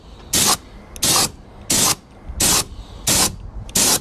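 Compressed-air spray gun with a suction-feed cup hissing in short, evenly paced bursts as it mists a fine coat of rust-protection fluid onto a motorcycle engine. There are about seven quarter-second squirts, roughly three every two seconds.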